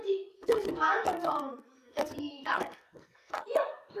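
Children's voices in short bursts of calling and vocalising, with a few sharp clicks or slaps among them.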